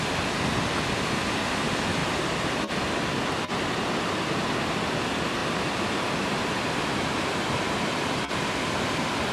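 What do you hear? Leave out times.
Tvindefossen, a tall multi-tiered waterfall, pouring steadily: a dense, even rush of falling water with no break or change.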